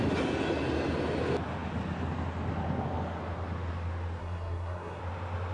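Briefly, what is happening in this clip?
Freight cars rolling past with clickety-clack over the rail joints and some high wheel squeal.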